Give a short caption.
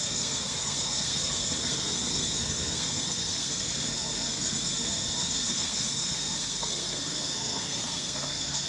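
A steady, high-pitched buzzing chorus of insects in the trees.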